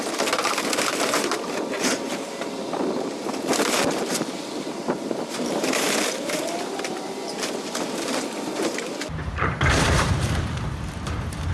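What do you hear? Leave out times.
An excavator bucket crushing a fiberglass underground fuel tank: repeated sharp cracks and crunching of the fiberglass as it breaks.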